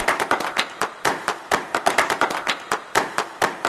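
Percussion backing track of sharp claps and taps, several a second in a quick, lively pattern.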